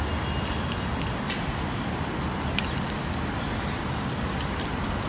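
Steady low outdoor background rumble, with a few faint sharp clicks scattered through it, a small cluster near the end.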